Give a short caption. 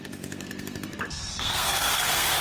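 Corded electric chainsaw cutting a tree limb.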